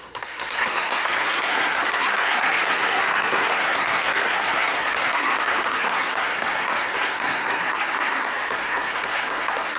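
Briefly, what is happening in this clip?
Audience applauding: a few scattered claps first.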